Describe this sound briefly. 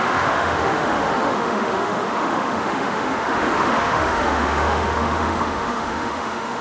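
Road traffic passing.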